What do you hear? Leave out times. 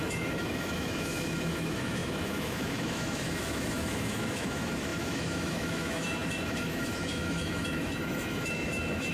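Double-stack intermodal freight train rolling steadily past: a continuous loud rumble of steel wheels on rail, with clicking over the rail joints and a few thin, steady high-pitched tones above it.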